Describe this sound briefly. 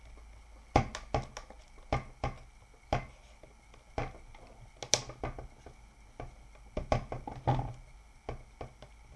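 Plastic display bezel of a ThinkPad T400s laptop being pressed and snapped onto the screen.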